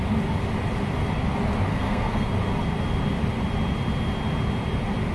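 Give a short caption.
Running noise of a JR West 223 series 6000-subseries electric train, heard from inside the car at speed: a steady rumble of wheels on rail with a faint high whine running through it.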